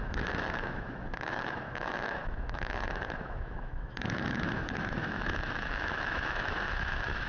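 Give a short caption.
A star mine fireworks barrage: aerial shells bursting in rapid succession, many bangs close together.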